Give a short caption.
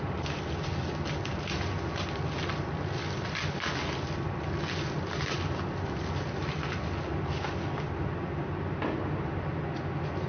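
An electric fan running with a steady hum, under irregular crinkling of bubble wrap and light clicks and taps of small cardboard boxes being handled.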